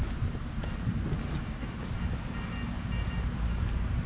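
Insect chirping in a rhythm of short high-pitched pulses, about two a second, that stops about two seconds in, with one more chirp near the three-second mark. Underneath is a low rumble of wind on the microphone, and a single sharp click comes just before the end.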